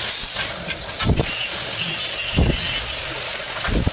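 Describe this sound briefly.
Stick (arc) welding on steel tubing: the arc hisses and crackles, louder and softer as it goes.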